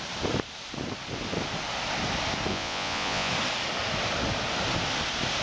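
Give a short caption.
Gale-force wind gusting hard on the microphone over big storm waves breaking and surf churning around rocks.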